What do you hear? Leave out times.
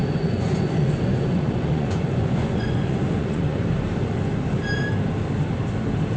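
Moving passenger train heard from inside a coach: a steady rumble of wheels on rails.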